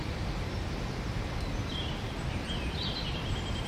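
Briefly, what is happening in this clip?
Outdoor park ambience: a steady low rumble of distant city noise, with small birds chirping.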